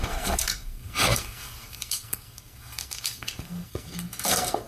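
Hands handling a small metal tool and the cardboard toy box: a string of light clicks, taps and scrapes, loudest about a second in and again near the end.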